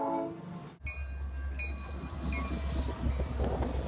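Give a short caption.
Diesel locomotive air horns sounding in three long chord blasts.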